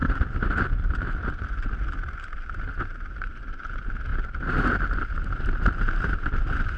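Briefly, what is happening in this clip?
Strong wind buffeting the camera's microphone.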